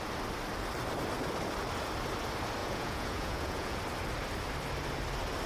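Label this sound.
ocean waves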